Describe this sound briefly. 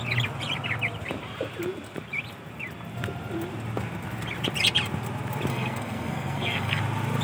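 Caged budgerigars calling.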